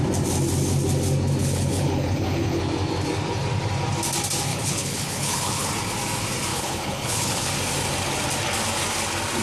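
Chrysler 300 SRT8's HEMI V8 idling steadily through its exhaust, a deep, even note heard from beneath the car close to the pipes.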